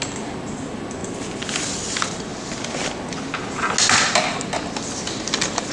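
A few computer keyboard keystrokes and clicks over a steady hiss, with the loudest cluster of clicks about three and a half seconds in.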